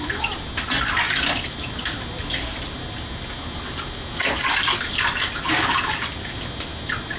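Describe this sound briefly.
Water splashing and dripping in a stainless steel kitchen sink as a small wet pet is washed by hand, in irregular short splashes.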